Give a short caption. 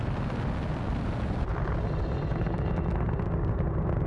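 Rocket engines rumbling during launch, as a film soundtrack.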